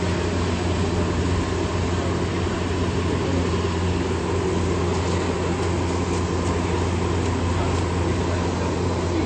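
Steady low hum with an even hiss over it: a gas burner running under a large griddle of steaming onions and tomatoes at a street food stall.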